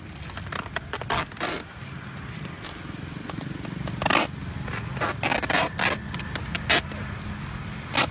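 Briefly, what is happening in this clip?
Packing tape being pulled off the roll and plastic snack bags crinkling as they are taped onto a person's arms, in irregular rasping bursts over a steady low hum.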